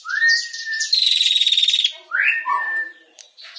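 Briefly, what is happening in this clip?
A female prenjak chattering in a repeated buzzy, rattling call.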